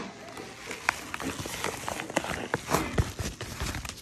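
Paper bubble mailer being handled on a wooden table: a sharp crinkle at the start, then irregular crackling and rustling of the padded envelope.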